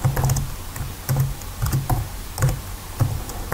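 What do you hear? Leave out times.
Typing on a computer keyboard: irregular runs of keystroke clicks with short pauses between them.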